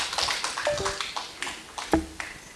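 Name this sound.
applause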